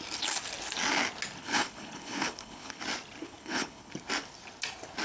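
Close-up chewing of a mouthful of sweetened cereal in milk: a steady run of crisp crunches, about two a second.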